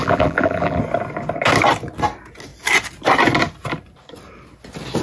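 Plates and a cutting die with cardstock being run through a small die-cutting machine: four short bursts of mechanical noise as the plates pass through the rollers and are handled.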